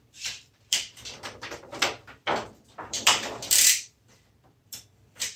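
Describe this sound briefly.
Irregular clicks, knocks and rustles of hands handling an LCD TV's plastic reflector sheet and unclipping and unplugging an LED backlight strip, with a faint steady low hum underneath.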